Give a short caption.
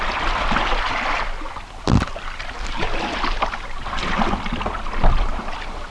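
Kayak paddling.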